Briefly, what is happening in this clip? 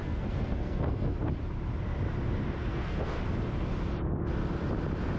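Wind buffeting the microphone of a camera on a moving motorcycle, a steady dense rumble with the ride's road noise underneath.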